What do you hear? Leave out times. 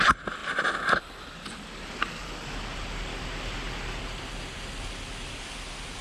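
Steady rushing, bubbling noise of a mineral hot-spring pool, with wind rumble on the microphone.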